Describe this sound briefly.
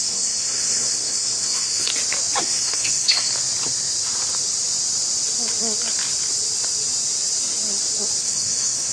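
Steady high-pitched drone of an insect chorus, unbroken throughout.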